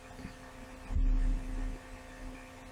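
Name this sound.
computer keyboard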